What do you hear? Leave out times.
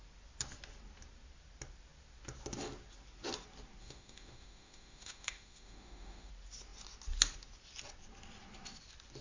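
Craft knife blade cutting and scraping through red plastic sheathing on a metal lure weight: a run of short scratchy cuts and clicks.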